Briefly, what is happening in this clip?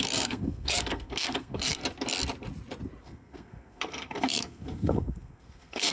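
Socket ratchet wrench clicking as it backs out the radiator's top mounting bolts, in two runs of quick clicks with a pause between.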